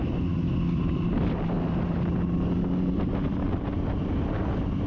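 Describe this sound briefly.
Motorcycle engine pulling away.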